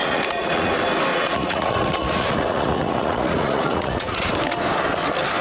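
Skateboard wheels rolling on concrete, a steady rumble broken by several sharp clacks of the board against the ground and a metal flat bar.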